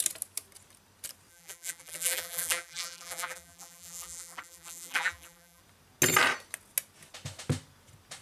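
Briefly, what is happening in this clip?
Scattered clicks, taps and brief scraping rustles of a smartphone repair by hand: a metal pry tool clicking against the phone's plastic frame as the display module is lifted out, and the parts being handled.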